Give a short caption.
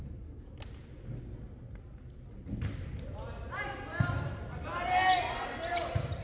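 Volleyball rally in a large, echoing gym: players' voices calling out over one another and the ball thudding off hands and the floor.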